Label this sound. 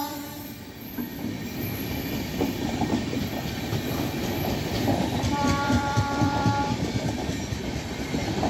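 train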